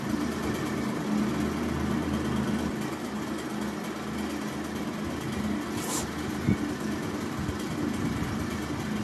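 A steady low machine hum over an even hiss, with a short burst of hiss about five and a half seconds in.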